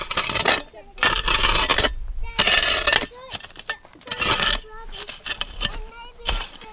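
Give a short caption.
A plastic shovel scraping and digging through campfire ash and coals to uncover a damper baked in them.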